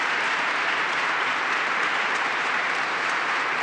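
A large seated audience applauding steadily, a dense wash of many hands clapping.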